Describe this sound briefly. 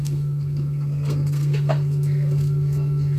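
Soft scraping and small clicks of a knife peeling potatoes by hand over a steady low hum.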